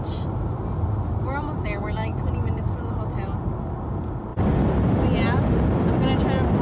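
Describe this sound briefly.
Steady low rumble of a car's engine and road noise heard from inside the cabin.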